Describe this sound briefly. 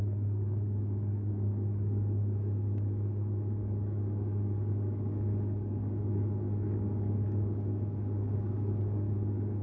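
Turboprop airliner heard from inside the cabin while climbing after take-off: its engines and propellers make a steady low drone with a strong hum that stays unchanged throughout.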